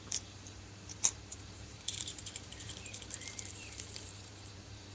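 Small metal screws and washers clicking and rattling as they are picked over and handled by hand, with a scattered run of light clicks about two seconds in, while a small plastic block and spacer plate are fitted together.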